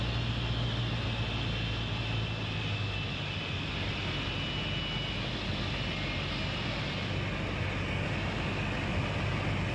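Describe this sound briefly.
Piper Super Cub's piston engine and propeller droning steadily in cruise, mixed with rushing air, heard from inside the small cabin.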